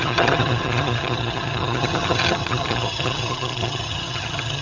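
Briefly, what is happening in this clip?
Toyota Land Cruiser engine running with a steady low hum and occasional knocks.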